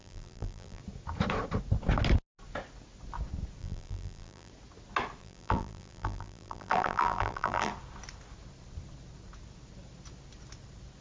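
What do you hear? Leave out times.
Hands working the hook area of a home sewing machine: scattered clicks, taps and knocks of plastic and small metal parts as the front hook cover is opened and the parts are handled.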